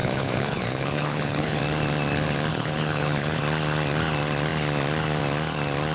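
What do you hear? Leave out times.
Small petrol engine of a CY80 mini rotary tiller running at high revs under load, its pitch wavering constantly as the tines dig into hard, uncultivated soil.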